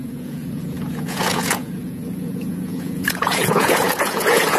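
A hand splashing and swishing through muddy water in a plastic tub, starting about three seconds in and going on to the end. Before that there is only a low steady hum and a brief rustle.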